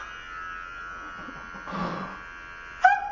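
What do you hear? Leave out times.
Electric hair clippers buzzing steadily as they shave through long hair.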